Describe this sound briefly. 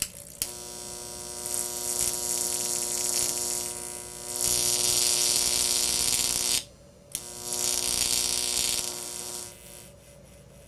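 High-voltage arc from a 12,000-volt neon sign transformer buzzing with a mains hum and hiss.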